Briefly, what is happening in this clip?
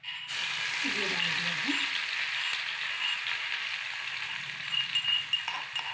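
Steel utensils and spice containers clinking a few times.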